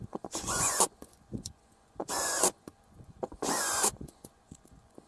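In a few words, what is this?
power drill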